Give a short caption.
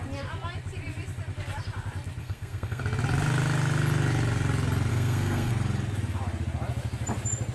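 A small motorcycle engine idling with a fast, steady low putter.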